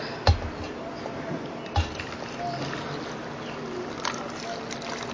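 Freshly boiled water poured from a metal saucepan into a paper instant-noodle cup: a faint trickle, with three light knocks spread through it.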